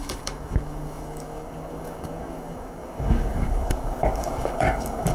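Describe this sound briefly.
Metal fork working cubes of butter into flour in a mixing bowl: soft scraping with a few sharp clinks.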